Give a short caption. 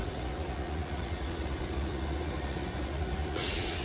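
Long Island Rail Road train running at the station: a steady low rumble with a faint hum.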